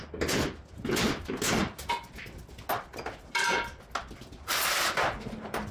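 Irregular knocks, clatter and rattles of car parts and hand tools being handled during a car teardown, with a short metallic ring a little past halfway.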